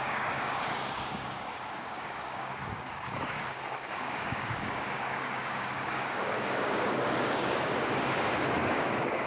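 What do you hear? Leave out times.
Small sea waves washing onto a sandy shore and running up the beach in foam.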